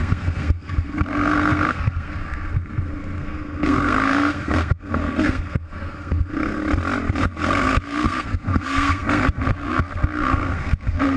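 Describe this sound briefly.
Off-road racing engine at full race pace, revving up and down repeatedly as the rider works the throttle on a rough trail, with frequent knocks and rattles from the machine bouncing over the ground.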